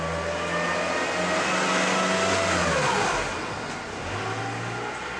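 A motor vehicle driving past: its engine sound grows louder to a peak about two seconds in, then drops in pitch and fades as it goes by.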